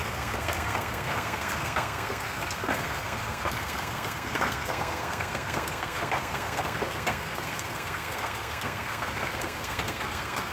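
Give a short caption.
Steady rain of a thunderstorm.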